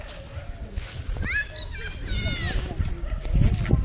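Children's high-pitched calls and squeals from a playground, two short bursts in the middle, over a low rumble that grows louder near the end.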